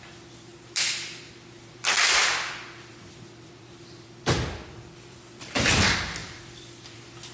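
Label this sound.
impacts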